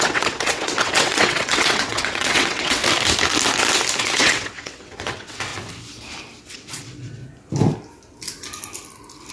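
Thin clear plastic bag crinkling as a wristwatch is pulled out of it, loud for about five seconds, then dropping to faint rustles and light clicks, with a short low thump about seven and a half seconds in.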